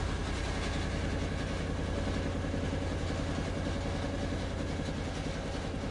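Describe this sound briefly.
Engine of a small wooden river boat running loud and steady under way, a deep hum with water rushing past the hull.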